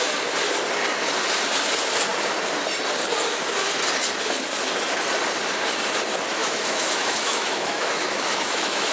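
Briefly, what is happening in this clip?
Loaded grain hopper cars of a long freight train rolling past close by: a steady rumble of steel wheels on rail, with clicks as wheels cross rail joints.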